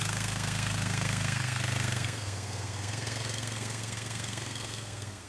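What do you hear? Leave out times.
Four-wheeler (ATV) engine running as it is ridden.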